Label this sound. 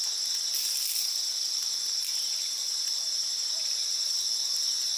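insects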